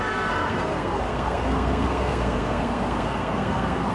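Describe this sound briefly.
Busy city street traffic noise.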